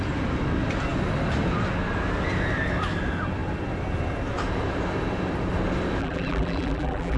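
Steady low machinery hum with distant voices and calls mixed in: outdoor carnival ambience around a turning Ferris wheel.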